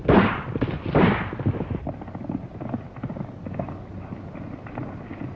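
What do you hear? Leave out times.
Horses galloping, hoofbeats pattering quickly throughout.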